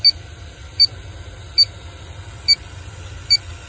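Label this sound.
leak detector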